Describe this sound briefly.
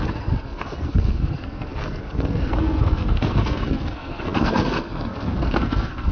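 Mountain bike descending a rocky dirt trail at speed: tyres rolling and crunching over loose stones, the bike rattling with frequent sharp knocks from rocks, under steady wind rush on the microphone.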